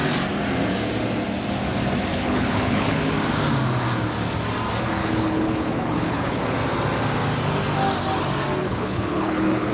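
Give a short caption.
Several Thunder Bomber dirt-track stock cars running hot laps together, their engines rising and falling in pitch as they power down the straights and ease off into the turns.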